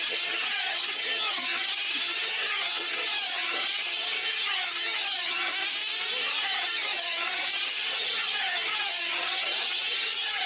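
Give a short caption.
F2C team-race model aircraft's small diesel engines running flat out as the models circle on their control lines. The high whine rises and falls in pitch steadily as each model sweeps past.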